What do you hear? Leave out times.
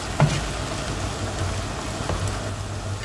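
Diced aubergine frying in hot oil in a nonstick pan.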